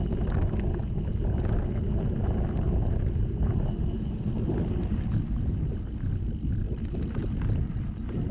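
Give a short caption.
Mountain bike riding over a loose dirt and gravel track, heard from a camera mounted on the bike: a continuous rush of wind on the microphone and knobby tyres rolling over stones, with frequent rattles and clicks from the bike.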